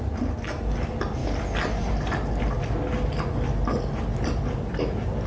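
Close-miked chewing of a mouthful of food with the mouth closed: soft, wet mouth clicks and smacks, several a second and irregular.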